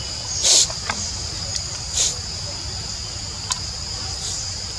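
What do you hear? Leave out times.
Steady high-pitched drone of forest insects, with three brief sharp sounds.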